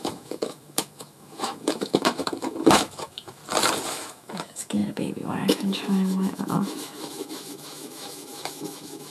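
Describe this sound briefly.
Paper being handled on a craft table: irregular rustling and scraping with several sharp knocks, and two brief murmured voice sounds.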